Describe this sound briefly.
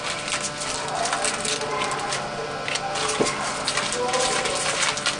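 Trading cards being handled and flipped through by hand: light, irregular clicks and rustles, with faint voices in the background.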